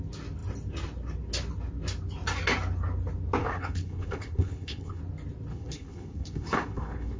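Chopsticks and spoons clicking and clinking against stone soup pots and side-dish plates during a meal: scattered light clicks, with three louder clinks spread through, over a steady low hum.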